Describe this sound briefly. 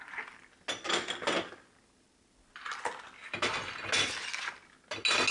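Dishes, bowls and pans clinking and clattering against each other and the wire racks as a dishwasher is loaded, in a dozen or so separate short bursts.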